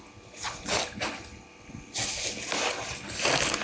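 African elephant bull moving through dry grass close to the microphone: a series of rustling, crunching swishes. The loudest comes near the end, as the animal passes right by.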